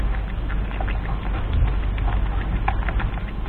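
African pygmy (white-bellied) hedgehog chewing its food: quick, irregular small clicks and smacks of its jaws, with a low steady hum underneath.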